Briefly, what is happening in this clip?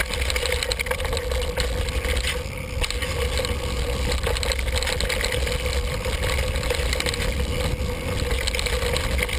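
Mountain bike descending a dirt forest trail at speed: wind buffeting the handlebar-mounted action camera's microphone and tyres and frame rattling over the rough ground make a loud, steady rush with a deep rumble and a constant hum.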